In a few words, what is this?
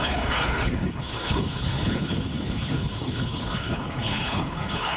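car horn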